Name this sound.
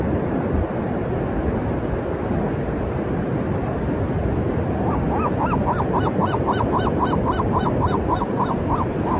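seagull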